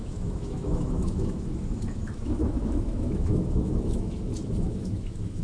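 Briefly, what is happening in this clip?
Thunder from a lightning strike over steady rain.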